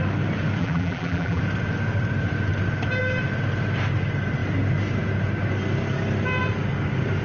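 Steady low drone of the small engine driving the belt-driven peanut-roasting drum, with a thin steady whine above it. Two short vehicle horn toots cut through, about three seconds in and again a few seconds later.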